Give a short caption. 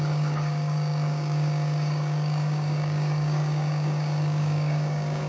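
Espresso machine pump running steadily while a shot is pulled, a low hum with higher overtones.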